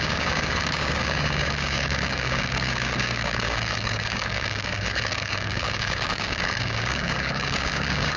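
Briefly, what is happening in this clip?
Vehicle engine running while driving, its note shifting a little with speed, over a steady rush of wind and road noise.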